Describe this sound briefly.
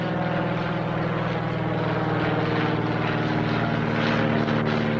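Small single-engine propeller airplane flying overhead: a steady engine drone that grows a little louder.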